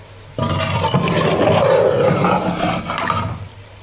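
A ladle stirring thick chicken curry in a metal pot: wet sloshing of the gravy with a few sharp clinks of the ladle on the pot. It starts about half a second in and stops shortly before the end.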